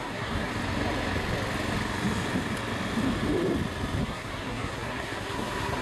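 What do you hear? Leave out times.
Steady drone of a small engine over outdoor background noise.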